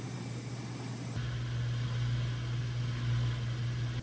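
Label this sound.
hum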